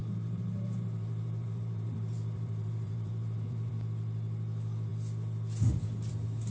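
Cabin sound of a JR East E129 series electric train: a steady low hum with a single sharp clunk a little under six seconds in.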